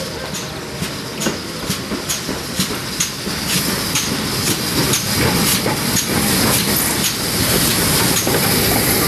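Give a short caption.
Steam-hauled passenger train running into the station.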